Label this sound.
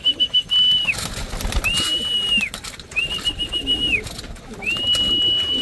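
whistle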